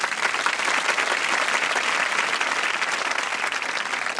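Studio audience applauding: many hands clapping together, swelling through the middle and thinning out near the end.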